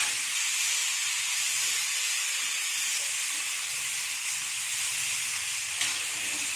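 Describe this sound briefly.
Water spinach sizzling as it stir-fries in a wok over a gas flame, a steady hiss, with a few sharp clicks of the spatula against the wok.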